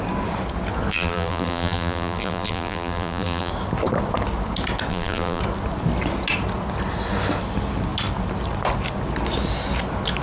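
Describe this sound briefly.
Close-miked eating of fufu, ogbono soup and meat by hand: scattered wet mouth smacks and chewing.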